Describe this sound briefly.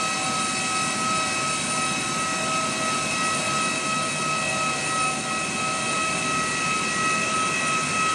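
Airbus A320 airliner's steady, high turbine whine over a low rumble while a tug pushes it back from the gate.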